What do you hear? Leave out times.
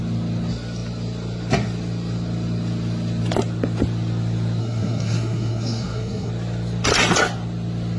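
A steady low hum of a kitchen appliance running. Over it come scattered sharp clicks and knocks of dishes and utensils being handled at a kitchen sink.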